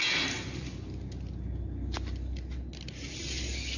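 Wooden slats being handled: a loud scraping rustle right at the start, one sharp knock about two seconds in, and a softer scrape near the end.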